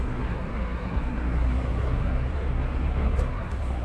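Steady low mechanical rumble with a hiss over it, like a running engine or vehicle traffic heard in the background; no distinct knocks or clicks stand out.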